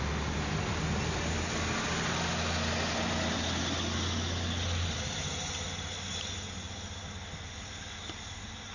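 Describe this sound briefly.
SA132 diesel railcar passing close by, its engine running under load over the rails.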